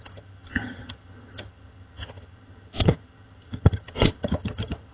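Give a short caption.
Scattered clicks of a computer keyboard and mouse as a few letters are typed.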